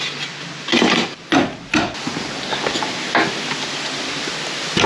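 Scattered clicks and knocks of hand handling: a small metal tin's lid being pushed shut, with a few sharp taps about a second in, another a couple of seconds later and a quick cluster near the end.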